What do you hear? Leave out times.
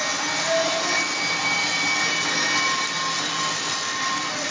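Flux-cored arc welding on carbon steel plate.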